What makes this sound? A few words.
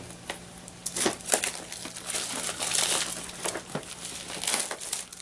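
cardboard box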